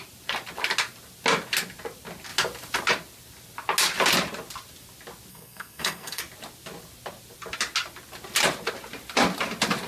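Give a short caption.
Plastic packaging being handled: scattered clicks, taps and rustles of a bag and a clear plastic tray.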